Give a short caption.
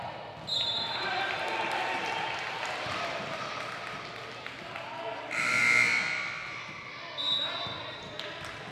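Youth basketball game on a hardwood gym court: the ball bouncing and sneakers squeaking among spectators' voices, with a hall echo.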